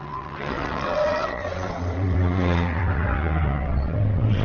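Sur-Ron electric dirt bike riding, its motor whine shifting in pitch with speed, over a steady low vehicle hum that grows louder about halfway through.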